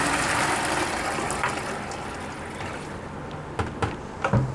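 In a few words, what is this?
water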